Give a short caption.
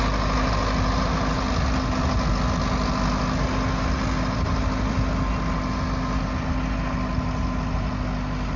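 Sonalika Tiger 65 4x4 common-rail diesel tractor engine running steadily under load while pulling a tine cultivator through dry soil, its sound slowly fading as it moves off.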